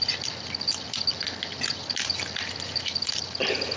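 Thin origami paper being folded and creased by hand: faint, irregular crinkles and clicks as the flaps are pressed down.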